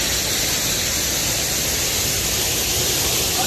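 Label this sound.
waterfall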